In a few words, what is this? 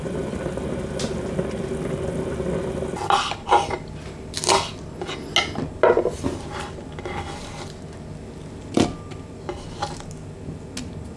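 cooking pan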